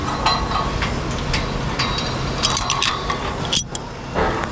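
Sharp metallic clinks and taps of climbing hardware and hands against a wet steel truss tower during a climb down, several in quick succession, the loudest just before the end, over steady background noise.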